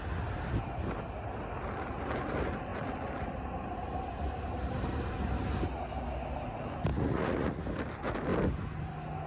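Highway traffic noise: a steady rumble of many cars and heavy trucks passing, with wind buffeting the microphone. Two brief louder swells come about 7 and 8 seconds in.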